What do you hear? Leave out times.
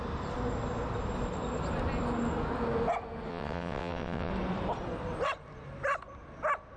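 Dogs barking at play.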